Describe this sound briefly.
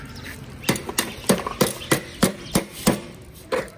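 Charcoal in a metal barbecue grill being worked with tongs.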